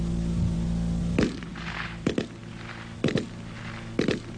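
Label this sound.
automatic rifle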